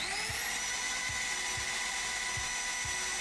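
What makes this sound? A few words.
blender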